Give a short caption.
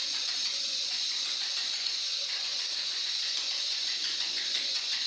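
A steady high hiss, with faint scraping and light clinks of broken stone tile pieces being pried loose and moved by hand.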